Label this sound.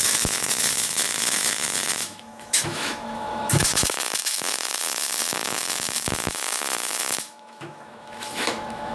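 welder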